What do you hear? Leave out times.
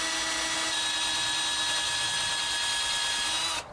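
Cordless drill boring into the old wooden handle stuck in the eye of an iron sledgehammer head.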